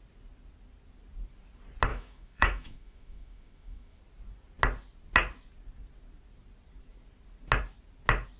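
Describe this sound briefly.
Tok sen wooden mallet (khon) striking a wooden peg (lim) held against the back in double hits.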